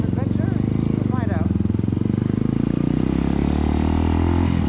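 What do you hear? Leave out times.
Suzuki Thunder 250 motorcycle engine running under way on the road, its pitch rising and falling as it accelerates and shifts gears, with steady wind and road noise.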